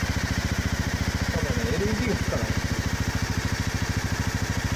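Honda Dream 50's small single-cylinder four-stroke engine idling steadily with an even, rapid beat, newly running after its first start.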